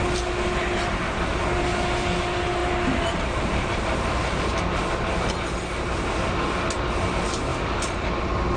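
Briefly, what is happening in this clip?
Hydraulic power pack of a motor-stator splitting machine running steadily.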